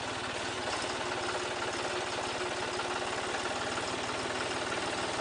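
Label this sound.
tractor engine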